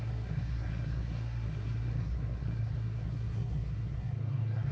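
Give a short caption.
Steady low engine drone of a small vehicle moving slowly forward, heard from on board.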